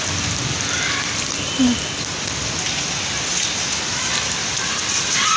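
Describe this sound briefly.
Steady rain falling on a rooftop: an even hiss of rain.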